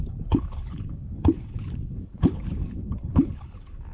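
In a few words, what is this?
catfish clonk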